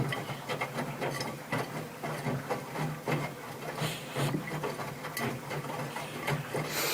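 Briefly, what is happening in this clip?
Miele W 531 front-loading washing machine in its main wash: the drum turns with a low motor hum while wet laundry tumbles and sloshes in a stream of irregular soft knocks and swishes.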